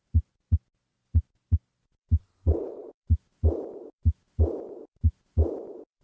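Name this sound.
heart murmur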